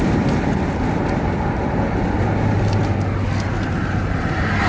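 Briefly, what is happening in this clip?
Steady road and engine noise inside a car's cabin while cruising at about 80 km/h on a highway.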